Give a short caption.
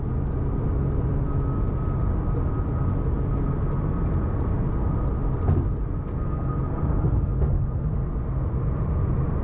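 Inside the cabin of a McLaren 720S cruising steadily in seventh gear: a low drone from its twin-turbo V8 and tyres on the road.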